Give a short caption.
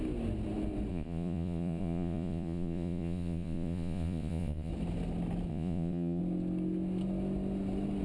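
2004 Honda S2000's 2.2-litre four-cylinder engine heard from inside the cabin under hard track driving, its pitch climbing and falling repeatedly through gear changes and corners.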